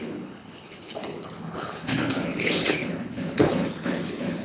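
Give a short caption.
Metal forks and spoons clinking and scraping against ceramic soup bowls, in many short irregular clicks, with bursts of noodle-soup slurping.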